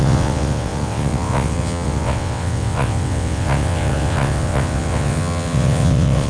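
A small engine running steadily at a low, even pitch, swelling a little near the start and again near the end, with sharp clicks about two or three times a second over it.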